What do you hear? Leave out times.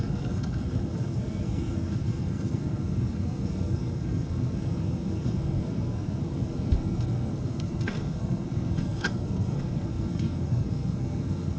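Steady low rumble of background machinery or room noise.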